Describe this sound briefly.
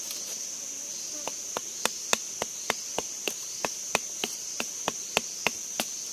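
Machete blade chopping into wood and bamboo: a series of sharp strikes, some single, some in quick runs, over a steady high insect drone.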